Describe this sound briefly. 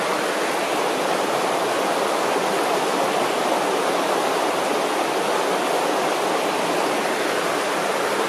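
River water rushing steadily.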